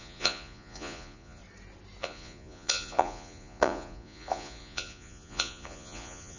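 Wooden spoon stirring a wet mix of dried fruit and orange peel in a glass bowl, knocking against the glass about ten times at irregular intervals.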